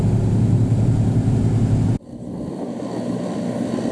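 Boat engine running steadily with a strong low drone. About halfway through, the sound drops suddenly and comes back as a quieter steady hum.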